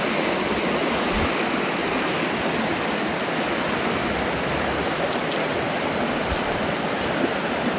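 Steady rushing of flowing creek water, an even wash of sound.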